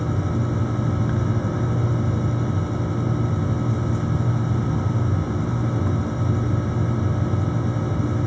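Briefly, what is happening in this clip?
Steady low electrical hum under a faint hiss.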